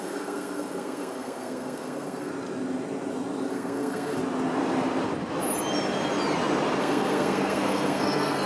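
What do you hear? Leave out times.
Container ship engine-room machinery running.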